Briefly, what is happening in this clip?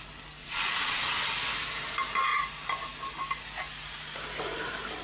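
Hot-oil tadka sizzling loudly as it hits the cooked lentils in the pot.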